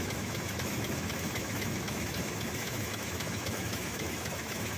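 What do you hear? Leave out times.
Field Marshal mini tractor's small diesel engine running steadily under load with a fast, even beat.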